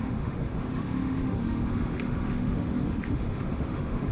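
Motorcycle engine running at a steady cruising speed, with steady wind and road noise. A couple of faint ticks sound in the middle.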